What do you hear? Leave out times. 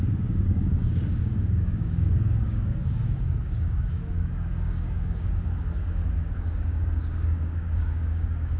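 Town street ambience: a steady low rumble of traffic.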